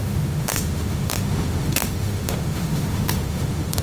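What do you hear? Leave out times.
Irregular sharp clicks and taps of small laser-cut plywood model-kit parts being handled and pressed together by hand, a washer being fitted onto a pin.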